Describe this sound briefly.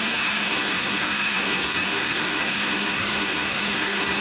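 Countertop blender running steadily, grinding soaked soybeans with a little water into a smooth milky slurry. It makes a steady motor hum over the churning liquid.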